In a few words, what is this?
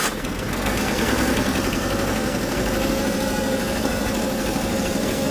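tractor engine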